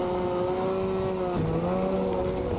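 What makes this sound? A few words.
snowmobile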